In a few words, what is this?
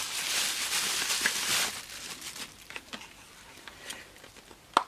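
bubble wrap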